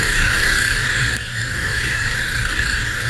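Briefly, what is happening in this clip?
Sealed Predator single-cylinder go-kart engine running at racing speed, heard close up from on board.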